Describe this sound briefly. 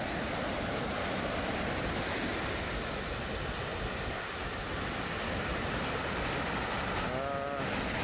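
Ocean surf breaking and washing up a sandy beach, the rush of water swelling and easing as each wave comes in, with wind buffeting the microphone.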